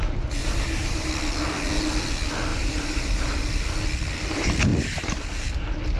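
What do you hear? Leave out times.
Mountain bike riding fast down a dirt forest singletrack: wind rushing over the camera microphone, the tyres rolling and humming on the dirt, and the bike rattling and clattering over bumps all the way down.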